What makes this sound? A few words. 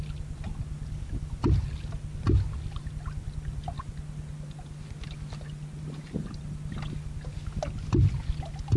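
catfish clonk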